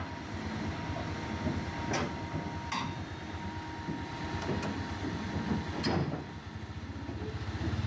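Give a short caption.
Caterpillar 320 GC tracked excavator's diesel engine running as the machine climbs onto a low-bed truck trailer, its steel tracks clanking now and then.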